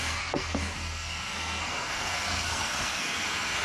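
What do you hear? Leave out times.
Lego 9V model train running along its track.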